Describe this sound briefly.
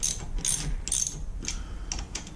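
Socket ratchet clicking as bolts are turned.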